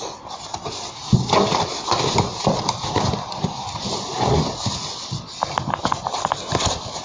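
Packing sheet rustling and cardboard bumping and scraping as a hand unwraps a part inside a carton, starting about a second in, with a quick run of sharp taps and clicks around five to six seconds in.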